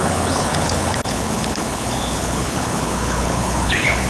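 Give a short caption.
Outdoor garden ambience: a steady high insect whine with brief bird chirps now and then and a few sharp clicks, over a low even background rumble.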